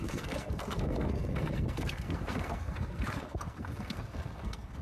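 Wind buffeting the microphone in gusts, a heavy low rumble that peaks about half a second in, over the wash of choppy, wind-whipped lake water.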